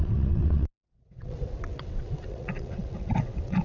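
Low outdoor rumble on a phone microphone that cuts off about a second in. After a brief silence comes a trail camera's faint background, with short clicks and soft snuffling sounds from an animal nosing right at the camera, more of them towards the end.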